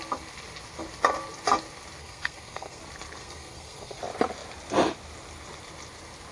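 Scattered light knocks and taps of cooking utensils around a wok on a portable gas stove, the loudest a little after half a second in and about four and a half seconds in, over a faint steady low rumble.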